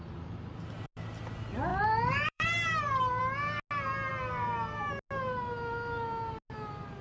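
Domestic cat yowling at a rival cat during a standoff: one long, drawn-out caterwaul that rises steeply about two seconds in, wavers, then slowly falls in pitch. This is a territorial, aggressive warning call. The sound is broken by brief, regular dropouts.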